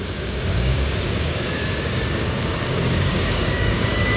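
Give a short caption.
Helicopter turbine engine spooling up for takeoff.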